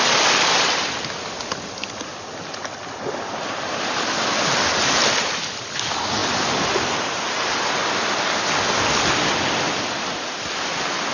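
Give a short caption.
Gentle sea surf.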